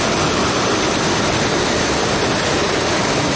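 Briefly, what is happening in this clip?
Shallow rocky stream rushing over stones and small cascades, a steady rush of water.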